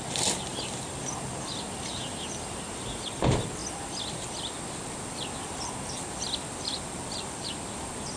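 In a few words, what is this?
car door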